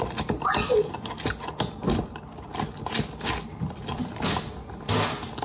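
Kitchen utensils and dishes clattering: a run of irregular clicks and taps, several a second, with a louder brief rush of noise about four and a half seconds in.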